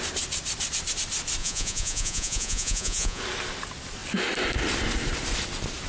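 A makeup remover wipe rubbed over the skin of the wrist to scrub off lipstick swatches: a faint soft scrubbing and rustling, fuller in the last two seconds.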